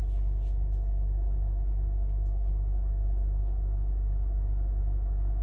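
Steady low hum, with a few faint rustles of paper pattern pieces being shifted by hand.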